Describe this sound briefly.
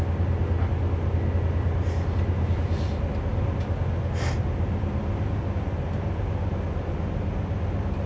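Inside a passenger train: a steady low hum while it stands at a platform.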